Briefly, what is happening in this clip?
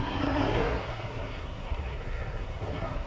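Honda CBR150R's single-cylinder engine running steadily at low speed as the motorcycle rides.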